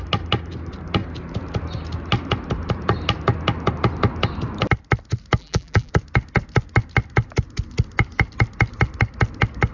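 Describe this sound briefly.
Knife chopping on a cutting board.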